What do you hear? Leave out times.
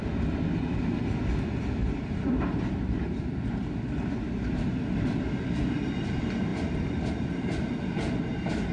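Freight wagons rolling past on the track: a steady rumble of wheels on rail.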